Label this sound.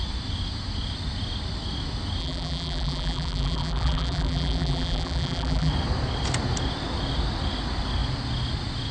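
cricket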